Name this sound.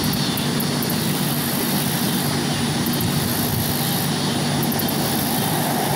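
outdoor ambience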